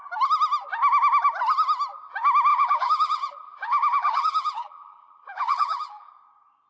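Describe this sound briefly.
Bird-like warbling calls in about eight short trilled phrases, each with a quick wobble in pitch, over a faint steady tone.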